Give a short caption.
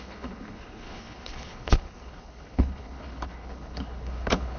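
Camera handling noise: scattered clicks, knocks and rattles over a steady low rumble.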